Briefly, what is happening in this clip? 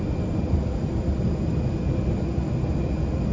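Steady hum inside an Airbus A321 airliner's cabin.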